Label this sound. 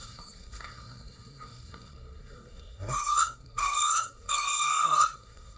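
duck call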